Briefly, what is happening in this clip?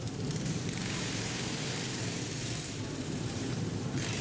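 Small engines of motorized racing bar stools running and revving as they lap a shop floor.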